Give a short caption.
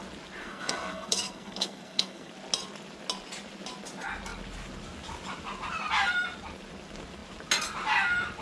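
Chickens clucking and calling in short repeated calls, over the sizzle of pork chops simmering in soy-and-Sprite adobo sauce in an aluminium wok. A metal spoon clicks and scrapes against the wok while stirring.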